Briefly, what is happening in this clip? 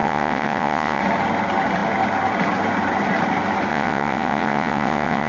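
Cheap electric stand mixer running steadily, a flat beater churning dry, powdery bicarbonate-soda bath bomb mix in a stainless steel bowl, with a faint steady motor whine.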